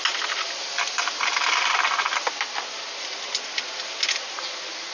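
Scattered clicks and light rattling of hands working under a car seat, unhooking a fitting. The sharpest click comes just after the start, with a busier patch of small rattles about two seconds in.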